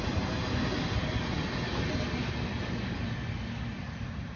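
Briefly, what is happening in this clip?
Freight train's cars rolling past over a grade crossing: a steady rumble and clatter of steel wheels on the rails.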